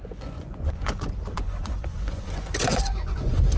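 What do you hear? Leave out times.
A car driving, heard from inside the cabin: a steady low engine and road rumble.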